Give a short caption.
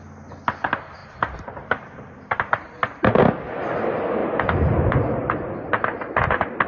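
Small-arms gunfire.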